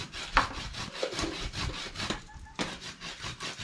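Kitchen knife working against wood in a quick, even series of rasping strokes, with one sharper click about half a second in: food being cut by hand.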